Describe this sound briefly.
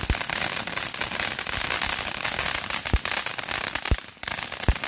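Highballin ground fountain firework spraying sparks.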